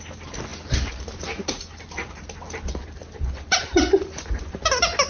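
Small Cairn terrier–Chihuahua mix dog giving short whines about four seconds in and again just before the end, amid light clicks.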